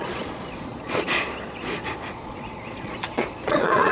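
Outdoor woodland background: a steady high insect drone with faint rustling, one sharp click a little over three seconds in, and a few short chirps near the end.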